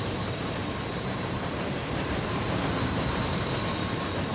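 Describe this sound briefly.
HO scale model freight train running past, led by two diesel locomotives: a steady engine rumble with rolling wheel noise and a thin, steady high whine over it.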